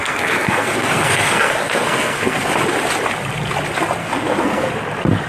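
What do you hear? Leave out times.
Outdoor wind buffeting a phone's microphone, an uneven rushing noise that swells and eases in gusts.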